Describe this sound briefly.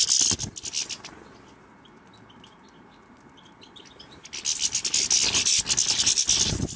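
European goldfinches at a tube seed feeder.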